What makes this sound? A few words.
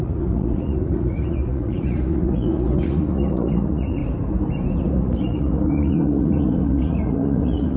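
bird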